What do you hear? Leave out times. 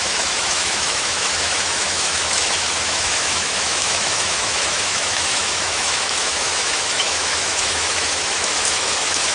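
Steady rain falling: an even hiss with scattered small drop ticks.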